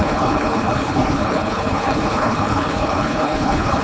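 Pet grooming dryer running with the warm air on: a constant blowing noise with a faint steady motor hum.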